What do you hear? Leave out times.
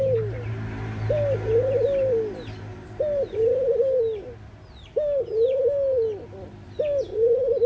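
Collared dove cooing.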